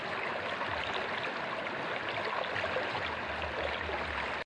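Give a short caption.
Shallow stream rushing steadily over stones, with hand splashes as water is scooped and poured.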